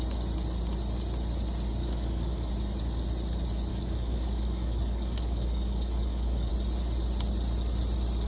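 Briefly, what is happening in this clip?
Car interior sound in slow city traffic.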